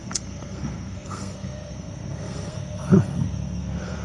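Low outdoor background hum with a faint steady high-pitched whine, broken by one sharp click shortly after the start. A man gives a short "huh" near the end.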